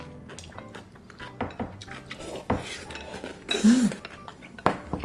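Chopsticks and a spoon clicking and scraping against glass bowls as two people eat noodles, with slurping; the loudest sound is a noisy slurp about four seconds in.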